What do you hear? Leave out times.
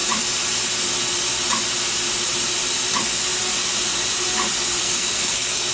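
2013 Datron M8 Cube CNC machine running with a steady hiss.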